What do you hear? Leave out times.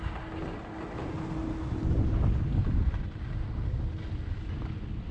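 Skis sliding and scraping over groomed snow while wind buffets the camera's microphone, with a steady hum underneath.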